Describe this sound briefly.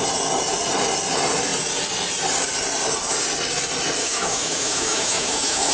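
Gas torch flame hissing steadily while preheating a welded case so it won't crack when welded.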